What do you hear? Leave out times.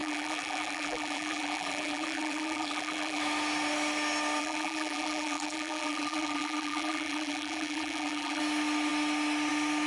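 CNC router spindle running at a steady pitched whine while its bit mills the edge profile of a wooden cutting board, with the hiss of the cut over it.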